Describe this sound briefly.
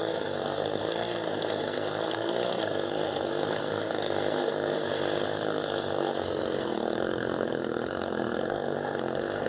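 Mini quad's small air-cooled single-cylinder engine running at idle, its speed wavering up and down a little while the carburetor is being adjusted.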